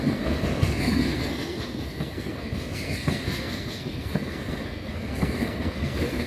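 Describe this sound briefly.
Loaded coal gondola cars of a freight train rolling steadily past: a continuous rumble of steel wheels on rail with a rhythmic clickety-clack as the wheels pass over the rail.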